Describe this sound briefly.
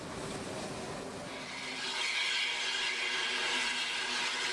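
Steam-hauled passenger train running past on curving track, its wheels squealing against the rails over the rumble of the carriages.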